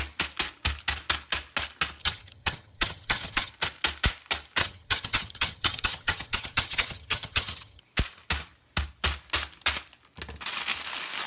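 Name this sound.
ramen packet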